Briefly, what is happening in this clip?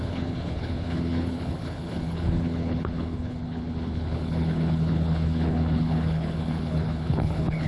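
A paddle steamer going by at low speed.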